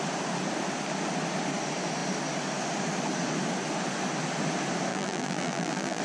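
Steady rush of flowing creek water, an even hiss with no breaks.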